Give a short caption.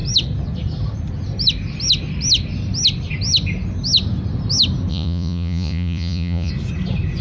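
Newly hatched chicks peeping loudly.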